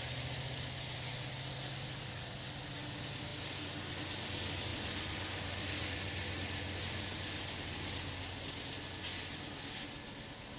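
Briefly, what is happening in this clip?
Union Pacific freight train's diesel locomotives sounding the horn.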